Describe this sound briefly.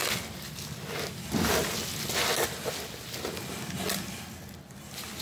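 A hand stirring dry vegetable peels, husks and leaves together with soil in a plastic tub: irregular rustling and crackling as the scraps are turned over, mixing kitchen waste and soil for compost.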